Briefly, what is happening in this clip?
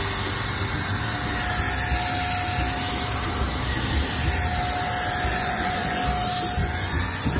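Handheld electric paint sprayer running and spraying paint.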